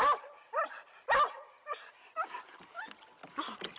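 A dog barking excitedly: three loud, sharp barks in the first second and a half, then a run of shorter, quieter yips and whines.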